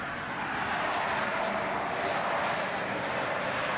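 Rushing engine noise from a passing motor, swelling over the first second or so and then holding steady.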